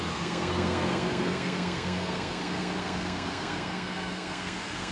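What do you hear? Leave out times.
Road traffic on a nearby road.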